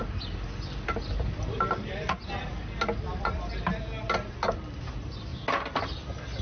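Kitchen utensils knocking and scraping against a metal sauce pot and a large metal serving tray: irregular sharp clicks, some with a short metallic ring, about every half second, over steady low background noise.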